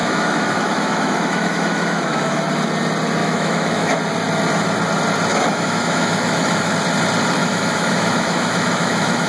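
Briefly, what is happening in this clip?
Allis-Chalmers 190 tractor's six-cylinder gasoline engine idling steadily.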